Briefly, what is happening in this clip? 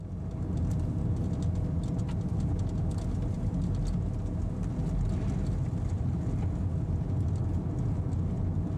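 Steady low rumble of a car driving, engine and road noise heard from inside the car.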